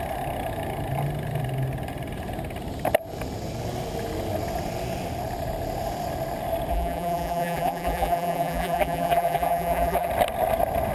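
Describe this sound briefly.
Steady, muffled rush of wind and road noise from a moving bicycle, picked up by a GoPro Hero 2 mounted on the bike, with small scattered clicks.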